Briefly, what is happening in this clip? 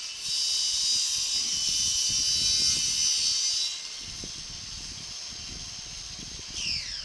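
Fire engine's diesel engine running as it pulls up and stops.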